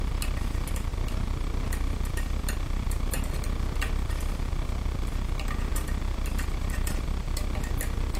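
Scattered light clicks and taps as a thin pick lifts yarn loops off the pegs of a wooden nail loom, over a steady low hum.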